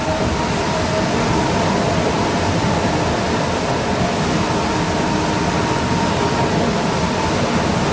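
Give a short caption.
Orion V transit bus cruising at highway speed on a rain-soaked road, heard from inside: a steady, loud rush of wet tyre and road noise over the running drivetrain, with a faint high whine coming and going.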